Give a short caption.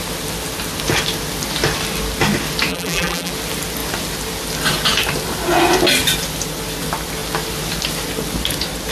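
Stuffed qatayef frying in hot oil: a steady sizzle with many scattered sharp crackles and clicks, including metal clinks of a fork and wire skimmer against the pan and plate as the pastries are turned and lifted out.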